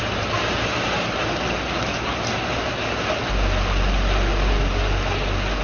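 Steady rain falling onto wet ground and splashing into a puddle: an even hiss of drops. A deep low rumble comes in about halfway through and carries on.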